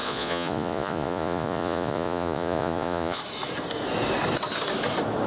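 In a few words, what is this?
screw fastening machine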